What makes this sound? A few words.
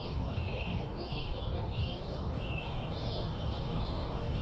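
birds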